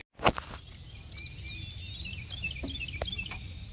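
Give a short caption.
Insects chirping in a steady, quick rhythm across a summer field, with a low rumble underneath.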